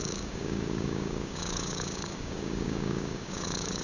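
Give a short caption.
Domestic cat purring steadily right at the microphone.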